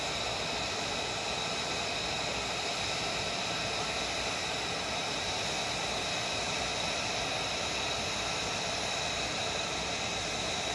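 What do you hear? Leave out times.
F-35A Lightning II's F135 turbofan idling: a steady rushing hiss with a high whine held at one pitch.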